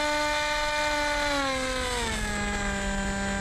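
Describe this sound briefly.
Model plane's electric motor and propeller whining, heard from the onboard camera, the pitch dipping and rising again with the throttle.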